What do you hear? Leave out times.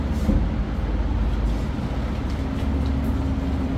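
Steady background noise with a low hum and rumble.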